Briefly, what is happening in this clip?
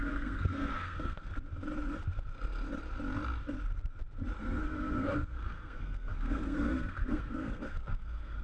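Enduro motorcycle being ridden, heard from a camera mounted on the rider: the engine revs up and down, with a few brief dips where the throttle closes, and the bike knocks and clatters over bumps.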